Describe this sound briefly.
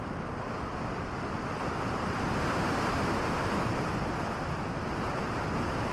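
Airflow rushing over the microphone of a camera mounted on a radio-controlled model plane in flight: a loud, steady rush that swells and eases a little as the plane manoeuvres.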